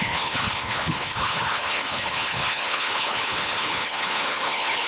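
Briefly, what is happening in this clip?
1650-watt portable electric pressure washer running steadily: a constant motor whine over the hiss of its water jet.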